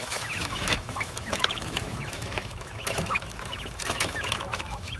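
Backyard poultry calling softly in the background: scattered short clucks and chirps with a few small clicks, faint and irregular.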